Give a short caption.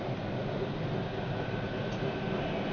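Tokyu 5000-series electric train accelerating, heard from inside the car. Its Hitachi IGBT VVVF inverter and traction motors give several rising whining tones over the running noise of wheels on rail.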